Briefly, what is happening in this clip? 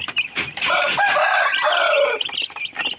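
Two-week-old chicks peeping continuously while pecking at a feeder, with many sharp taps.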